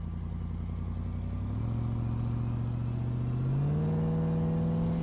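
Ram 1500 TRX's supercharged 6.2-litre V8 accelerating hard, its pitch climbing in two steps, about one and a half and three and a half seconds in, with a thin high whine rising alongside. It cuts off abruptly with a short rush of noise near the end.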